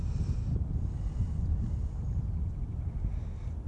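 Wind buffeting the microphone: a steady low rumble with a faint hiss above it.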